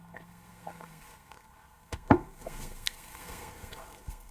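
Eating and drinking noises at a table: quiet at first, then a sharp tableware clack about one and a half seconds in, followed by small clinks and mouth sounds as fried rice is eaten with a fork.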